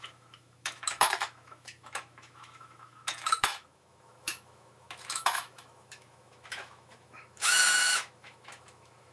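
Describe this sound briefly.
Cordless drill spinning a Lee Deluxe Quick Trim cutter on a Lee Loadmaster progressive press as .223/5.56 brass is sized and trimmed.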